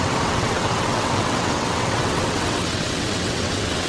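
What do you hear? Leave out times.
Steady, loud rushing noise in a distillery still house with copper pot stills, with no distinct events.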